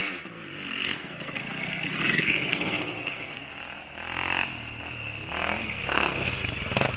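Quad (ATV) engine revving and easing off in repeated swells as it climbs a dirt track, with a few sharp clicks near the end.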